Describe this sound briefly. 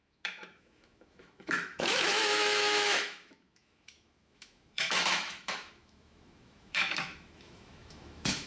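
Pneumatic 3/8-inch air ratchets driving lag bolts into a wooden board.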